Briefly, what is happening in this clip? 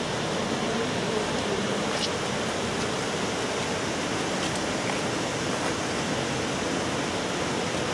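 Large waterfall's falling water rushing steadily, an even wash of noise that does not change.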